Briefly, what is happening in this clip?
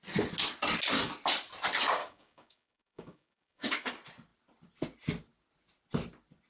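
Short bursts of rustling and scrabbling from kittens pawing and pouncing at play, in three main flurries with a few single taps between them.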